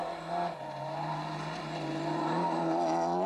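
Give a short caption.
Rally cars at full throttle on a gravel stage.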